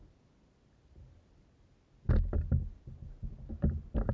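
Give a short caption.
An oar being shipped in an inflatable boat: a couple of faint knocks.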